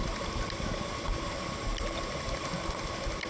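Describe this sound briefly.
Scuba diver breathing through a regulator underwater: a long bubbling rumble of exhaled air.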